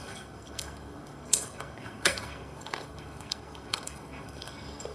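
Close-up eating sounds: quiet chewing and mouth noises, with a few short sharp clicks, two louder ones about a second and a half and two seconds in.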